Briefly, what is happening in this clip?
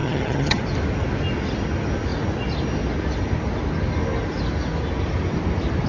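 Steady low outdoor rumble.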